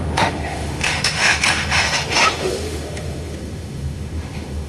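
Light clicks and clatter of small plastic toy plates being handled and set down on a tabletop, in a cluster of quick taps between about one and two and a half seconds in.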